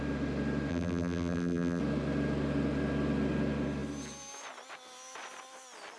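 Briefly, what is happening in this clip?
Compact farm tractor's engine running steadily and loudly.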